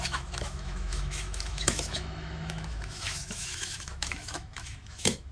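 Linen-finish tarot cards being lifted, slid and laid back down on the piles: a few scattered soft card clicks, the sharpest about four and a half seconds in.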